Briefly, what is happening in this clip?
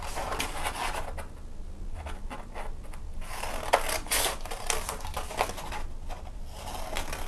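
Paper scissors cutting a printed pattern out of a sheet of printer paper: a long series of short crisp snips with a few brief pauses while the paper is turned along the curve.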